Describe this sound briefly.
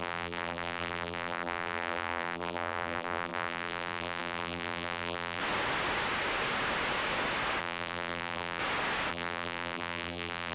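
Steady rush of propeller and airflow noise from a radio-controlled Maule model airplane in flight, picked up by the camera mounted on the plane's nose, with a faint steady motor whine underneath.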